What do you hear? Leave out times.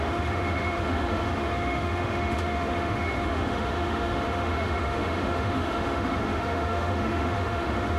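Helicopter in steady flight, heard from on board: a loud, constant engine-and-rotor roar with several steady high whining tones over it.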